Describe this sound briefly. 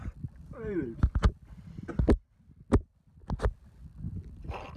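Indistinct, mumbled talk close to the microphone.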